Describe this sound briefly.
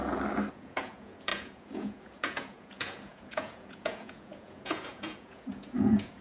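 Close-miked eating of instant noodles in gravy.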